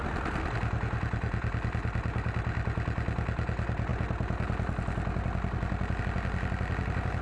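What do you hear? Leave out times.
Ursus C330 tractor's two-cylinder diesel engine running steadily on the move, heard from on board, with an even, fast beat of firing pulses.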